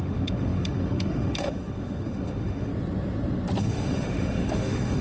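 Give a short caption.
Cabin of a Nissan March 1.2 with its three-cylinder engine running under the steady rumble of engine and road noise.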